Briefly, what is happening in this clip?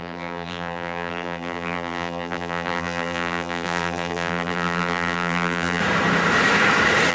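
Two trains rolling past one after the other.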